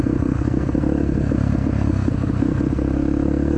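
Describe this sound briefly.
Off-road vehicle engine running continuously as it is ridden, its pitch stepping up and down with the throttle.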